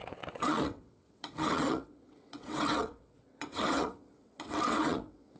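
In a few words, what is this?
file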